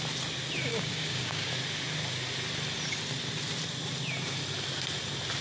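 Outdoor ambience in trees: a steady high-pitched drone with a low hum beneath it, a few short falling chirps and a couple of sharp clicks, the loudest about five seconds in.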